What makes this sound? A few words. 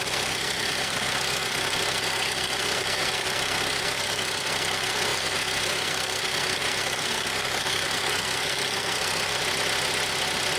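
car engine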